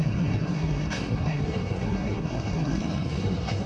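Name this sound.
freight train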